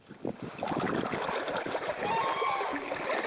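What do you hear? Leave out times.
Double-bladed kayak paddle strokes splashing and water rushing against the kayak close to a deck-mounted microphone. The noise begins suddenly.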